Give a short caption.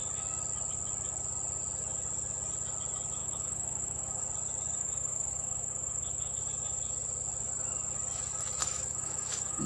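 Steady, high-pitched drone of insects in the vegetation.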